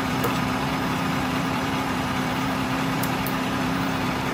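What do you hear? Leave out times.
Steady hum of a running desktop computer, with a few faint mouse clicks as the BIOS menu is worked.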